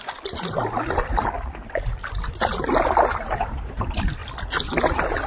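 A canoe paddled across calm lake water: paddle strokes splash and drip about every two seconds, with softer water swirling between them.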